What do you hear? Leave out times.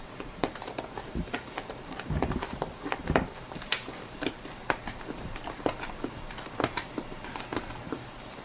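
A spatula stirring thick cake batter in a large stainless steel pot, scraping and clicking against the metal sides.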